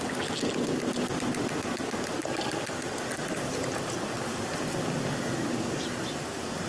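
A cat crunching dry kibble: a quick, even run of crisp crunches, about eight a second, for roughly three seconds. It stops about three seconds in.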